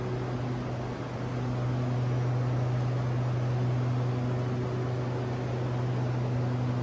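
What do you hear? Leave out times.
Steady low hum of an SRT Red Line electric train standing at the platform with its doors open.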